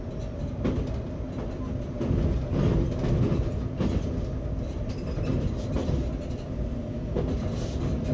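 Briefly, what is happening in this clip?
RER B electric commuter train running at speed, heard from inside the driver's cab.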